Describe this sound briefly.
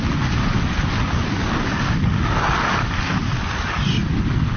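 Wind rushing over a smartphone microphone during a downhill ski run.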